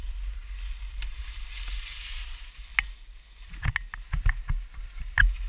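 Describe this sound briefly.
Low wind rumble on the microphone.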